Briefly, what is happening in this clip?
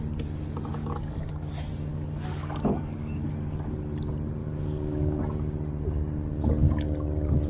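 Steady drone of a boat engine running.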